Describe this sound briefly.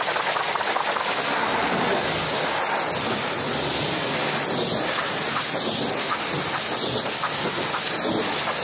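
High-pressure washer jet spraying water against a truck's cab panels and front wheel.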